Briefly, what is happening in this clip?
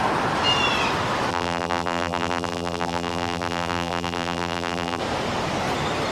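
Outdoor street ambience.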